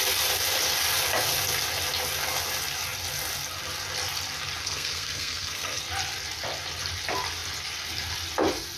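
Potato curry gravy in a frying pan sizzling as it is stirred with a spatula, the hiss dying down gradually as the freshly added water heats. Two sharper knocks of the spatula on the pan come near the end.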